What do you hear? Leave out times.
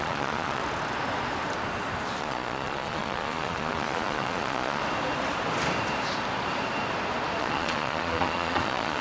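Steady city street traffic noise: an even hiss and rumble of vehicles on the road.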